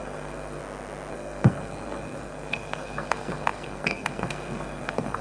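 Table tennis rally: the celluloid ball clicking sharply off bats and table in quick succession, about four or five clicks a second, starting a little under 3 s in. A single low thump comes before the rally, and a couple of short squeaks are heard among the clicks.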